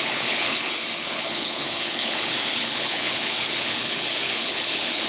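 Stone polishing machine running, its motor and spinning abrasive pad on a stone slab making a steady whirring hiss. A faint high whistle slides down in pitch about a second in.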